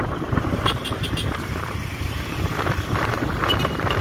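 Motorcycle riding along a city street: its engine running with road and wind noise over the microphone. A few short clicks about a second in and a brief high tone near the end.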